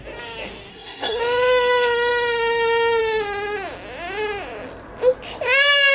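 Toddler crying: one long, steady wail held for about two and a half seconds, a short rise-and-fall cry, then another long cry starting near the end.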